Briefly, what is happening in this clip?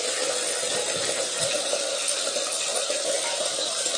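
A stream of water from a hose pouring steadily into a plastic jar already partly full of liquid, splashing into it as the jar fills.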